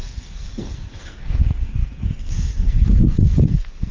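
A garden hose's pistol-grip spray nozzle sends a jet of water hissing onto a shrub bed. Under it runs an irregular low rumble, loudest a little after three seconds in.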